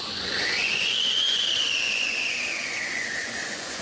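Damo Fireworks 'Angry Birds' siren cracker going off: a loud siren-like whistle that climbs quickly, then slowly falls in pitch over the hiss of the spark fountain. It cuts off suddenly after about four seconds.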